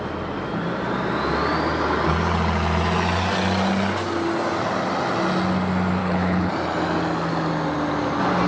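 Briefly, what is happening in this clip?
Fendt 824 Favorit tractor's diesel engine running as it pulls a three-axle trailer, its pitch stepping up and down.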